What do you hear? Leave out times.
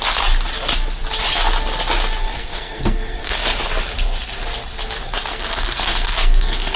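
Foil wrappers of Panini Prizm football card packs crinkling and rustling in irregular spurts as the packs are opened and crumpled by hand.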